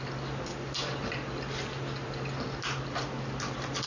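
Close-up mouth sounds of a person chewing food with her lips closed: a few sharp wet smacks and clicks, one about a second in, two near three seconds, and the loudest around four seconds as she licks her fingers. A faint steady hum lies underneath.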